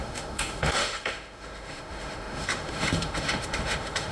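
Metal hand tools clinking as short 8mm bolts under a motorcycle skid plate are undone with a socket and a small wrench: a few sharp clicks with a loud clink about a second in, a short pause, then a run of lighter clicks.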